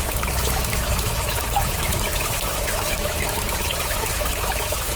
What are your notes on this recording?
The river "Malaise", in the woods called Bois des Rêves. Two doves talking, planes and a quiet river.